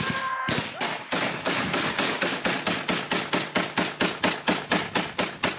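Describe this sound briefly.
Close rifle gunfire.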